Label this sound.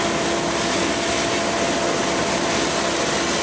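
fire engine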